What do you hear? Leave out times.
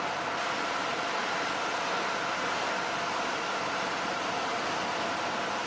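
Single-engine light aircraft's engine and propeller droning steadily, heard from inside the cockpit, at approach power during the descent to land.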